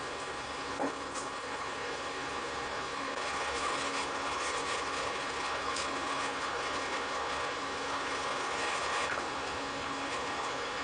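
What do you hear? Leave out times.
Aerosol spray paint cans being shaken.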